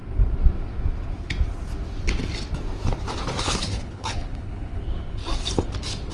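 Paper rustling and crinkling in several short bursts as printed leaflets and a thin paper sheet are handled, over low bumps of handling.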